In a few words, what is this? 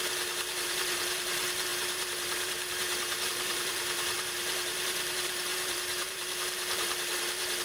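power drill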